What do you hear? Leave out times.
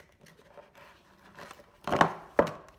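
Hands unboxing a smartphone. First come scattered taps, clicks and scrapes of fingernails on a cardboard box.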